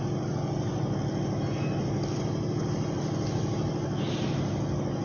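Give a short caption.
Steady low mechanical hum.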